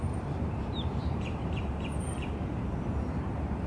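A few short, high bird chirps in the middle, over a steady low outdoor rumble.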